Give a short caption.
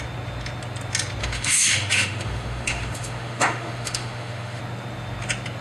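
Small parts clicking and rattling as a gasket and carburetor are fitted by hand onto a small Honda engine.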